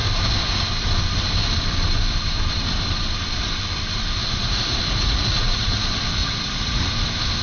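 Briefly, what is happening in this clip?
Aprilia RS4 125's single-cylinder four-stroke engine running at high speed, its pitch climbing slowly and steadily, under heavy wind buffeting on the microphone.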